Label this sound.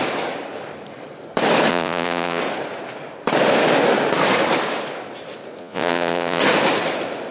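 firework cake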